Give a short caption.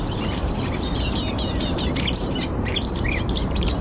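A chorus of many small birds chirping and trilling, their calls overlapping throughout, over steady low background noise.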